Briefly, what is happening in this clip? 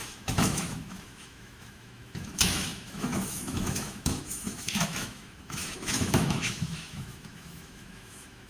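Polypropylene hollow-sheet (corrugated plastic) panel being folded by hand into a box: irregular knocks, scrapes and the rasp of the flexing plastic sheet on a concrete floor.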